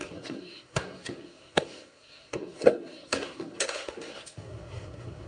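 Wooden pestle pounding yam in a mortar: a run of dull thuds, about one or two a second. Near the end it gives way to the steady low hum of a car cabin.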